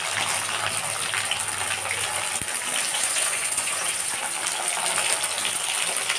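Potato chunks and freshly added chopped tomatoes frying in hot oil in a wok: a steady sizzle with fine crackling.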